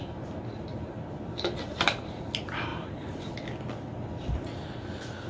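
A few light clicks and knocks from a plastic drinking bottle being drunk from and handled, over a low steady hum.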